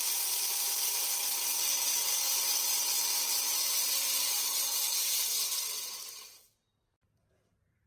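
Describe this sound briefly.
Personal bullet blender's motor running at full speed, chopping dried red chilies into flakes.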